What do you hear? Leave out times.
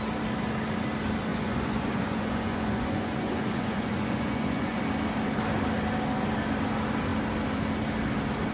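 Horizontal hydraulic baler running.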